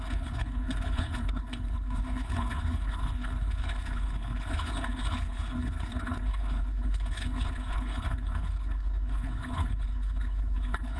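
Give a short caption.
Mitsubishi Lancer Evolution IX rally car heard from inside the cabin, its turbocharged 2.0-litre four-cylinder engine running under load, with steady tyre and gravel noise from driving fast on a dirt road.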